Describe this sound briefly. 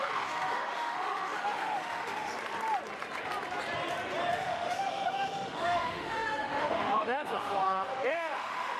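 Basketball game sound: the ball bouncing on the hardwood court and players' footfalls, under continuous crowd chatter and shouting from the bleachers.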